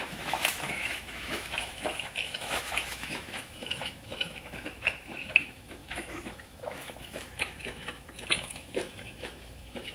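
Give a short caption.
Close-miked eating: biting and chewing of buttered seafood boil, a run of short sharp mouth clicks and smacks.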